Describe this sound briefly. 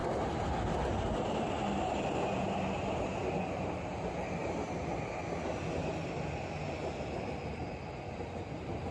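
JR East E235-series electric train running into the station and slowing.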